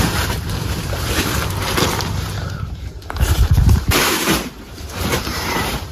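Handling noise: rustling, with a cluster of dull thumps and knocks about three and a half seconds in, as cushions are moved and held up.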